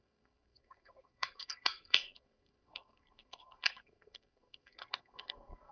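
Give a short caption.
Mostly quiet, with scattered faint clicks and crinkles of fingers handling tiny toy pieces and their packaging.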